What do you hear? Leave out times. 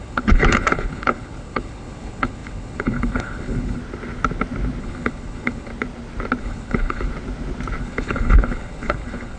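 Scattered sharp clicks and knocks, irregular.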